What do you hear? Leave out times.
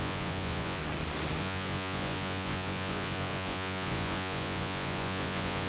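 Pneumatic needle scaler running steadily against the face of a concrete pump piston cup, scaling off built-up grout.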